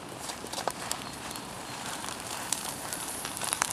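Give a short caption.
Birch-twig fire crackling in a small wood-burning camp stove under a cast iron skillet of omelette, with scattered sharp pops.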